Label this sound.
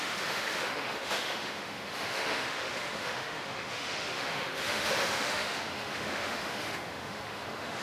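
wind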